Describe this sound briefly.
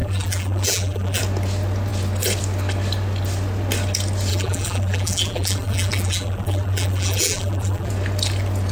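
Close-up wet mouth sounds of a person eating braised fish: frequent smacking, sucking and squishy clicks as she works the flesh off the bones and spits bones into a cup. A steady low hum runs underneath.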